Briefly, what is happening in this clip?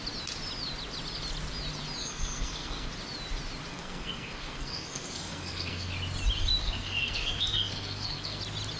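Songbirds singing: overlapping short trills and chirps from several birds throughout.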